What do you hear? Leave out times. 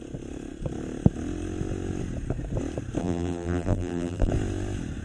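Dirt bike engine running and revving up and down over a snowy trail, with knocks and clatter from the bike over bumps.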